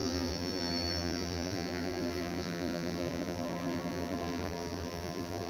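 A steady low droning rumble that fades slightly near the end.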